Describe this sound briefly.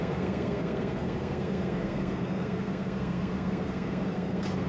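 Scania OmniDekka double-decker bus under way, heard from the upper deck: its diesel engine drones steadily under load over road noise, with occasional rattles of the bodywork and fittings.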